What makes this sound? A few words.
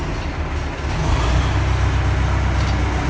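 tractor engine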